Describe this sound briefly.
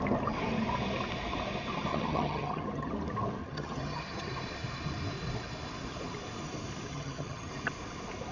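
Scuba diver breathing through a regulator underwater.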